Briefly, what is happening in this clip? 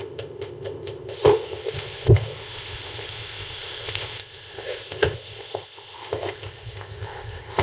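Tableware handled on a counter.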